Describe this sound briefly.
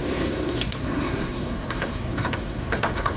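Scattered light clicks and ticks of a small screwdriver and metal screw against a metal mounting hole, with the screw failing to start its thread.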